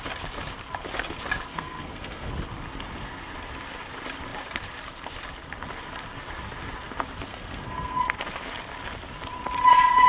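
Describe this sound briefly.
Mountain bike ridden over a dirt and leaf-covered singletrack: wind rushing over the microphone and tyres rolling on dirt, with scattered knocks and rattles from the bike.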